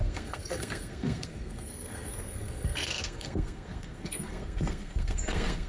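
Strong gusting wind buffeting the microphone in a steady low rumble, with handling knocks and rustles, a thin high squeak about a second in, and a louder rustling burst near the end.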